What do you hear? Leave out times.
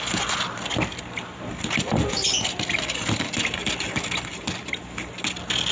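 Young hand-fed birds making faint squeaky begging calls while they shuffle on newspaper, with rustling and a few sharp taps.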